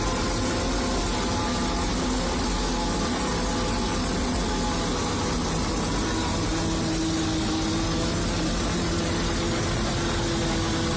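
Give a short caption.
Fortschritt E-281 self-propelled forage harvester running steadily under load while chopping maize, heard from inside the cab: an unbroken engine and machinery drone with a few constant tones.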